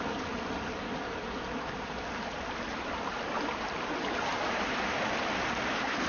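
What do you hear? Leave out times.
Ocean waves.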